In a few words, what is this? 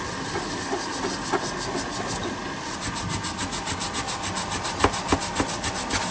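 rubbing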